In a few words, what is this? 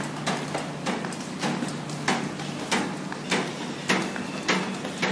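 footsteps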